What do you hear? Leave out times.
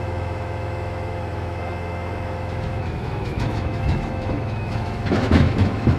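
Engine-driven hydraulic power unit of a steel squeeze chute running steadily, with loud clanks and bangs of the steel gates being worked.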